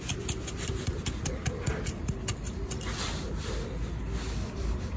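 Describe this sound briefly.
A small metal-bladed hand trowel scratching and digging into dry, crumbly soil.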